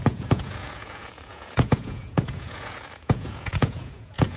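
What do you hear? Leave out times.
Pyrotechnic display.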